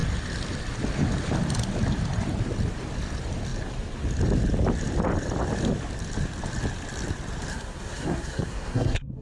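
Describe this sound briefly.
Gusty wind buffeting the microphone, with waves washing against the rocks of a seawall.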